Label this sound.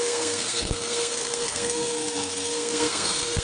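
vacuum cleaner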